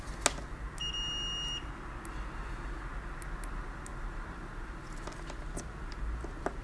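Multimeter continuity beeper giving one high beep of under a second, about a second in, signalling a connection between the test probes on the plug's pins. Light clicks of the probe tips against the pins.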